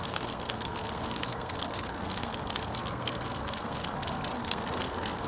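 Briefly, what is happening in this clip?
Fire crackling in a burn barrel: a steady rushing burn with many quick small pops and crackles.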